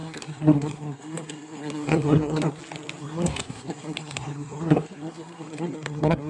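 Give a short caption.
A swarm of bees from the just-raided nest buzzing close around in a steady low drone, with the crackle and rustle of woven plastic sacks being handled.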